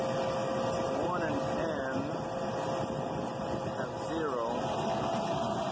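Steady whir of neighbouring refrigeration condensing units running, with a steady mid-pitched hum through it.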